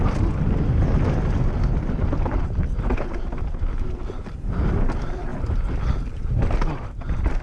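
Wind buffeting a helmet-mounted microphone on a fast downhill mountain bike descent, with the tyres rumbling over a rocky dirt track and the bike rattling and knocking over the bumps.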